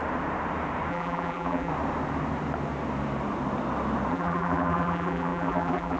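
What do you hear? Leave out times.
Small electric coaxial RC helicopter (Esky Big Lama) whirring in flight.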